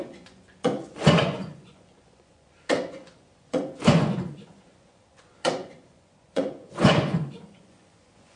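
A rubber-coated chicken stick flipping the 24x8 beechwood propeller of a DLE 55 gas engine by hand, the prop swinging through against compression. This gives a series of sharp knocks, several followed within half a second by a louder thud with a short ringing tail, about every second and a half.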